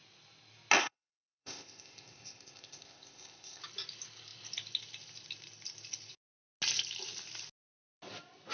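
Cumin seeds sizzling and spluttering in hot oil in a steel pan: a steady hiss full of small crackles. It comes in short clips broken by sudden cuts to silence, with a louder burst about a second in and again near the end.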